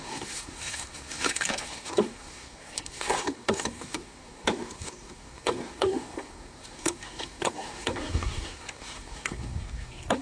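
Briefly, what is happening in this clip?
A wooden mallet knocking on bamboo pegs and stakes, driving them into a bamboo raft frame: dozens of sharp wooden knocks at an uneven pace, sometimes in quick runs.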